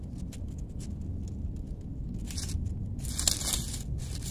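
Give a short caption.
Dry leaves and gravel rustling and crunching in irregular short bursts as a cat moves and rolls on them, over a steady low rumble.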